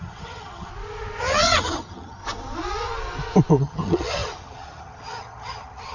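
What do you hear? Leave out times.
FPV cinelifter drone's XNova 2808 1350kv brushless motors and propellers whining in flight, the pitch sweeping sharply up and down over and over as the throttle is punched and cut.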